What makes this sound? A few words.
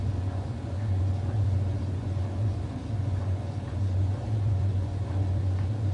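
washing machine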